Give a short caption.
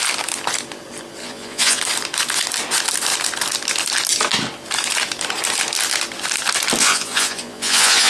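Thin clear plastic bag crinkling and rustling as it is snipped open with scissors and pulled apart by hand.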